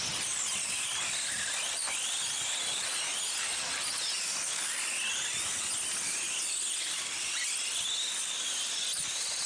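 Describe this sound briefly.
Several electric radio-controlled racing cars running flat out, the high whine of their brushless motors rising and falling with throttle, several pitches overlapping.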